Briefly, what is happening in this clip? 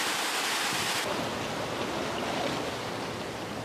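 Water of a small waterfall rushing steadily over rocks.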